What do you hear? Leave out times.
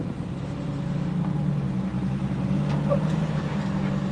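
Off-road Jeep's engine running steadily at low revs as it crawls over slickrock.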